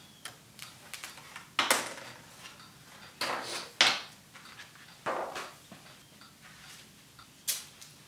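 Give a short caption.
A picture frame being opened by hand. Small clicks as its back is worked with a small tool.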